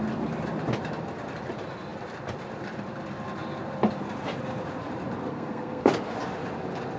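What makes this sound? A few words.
knocks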